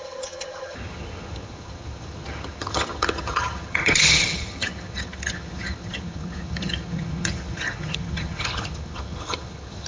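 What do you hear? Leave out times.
Small plastic slime jars and glitter shakers handled over a plastic tub of slime: scattered light clicks and taps, with a few sharper plastic knocks.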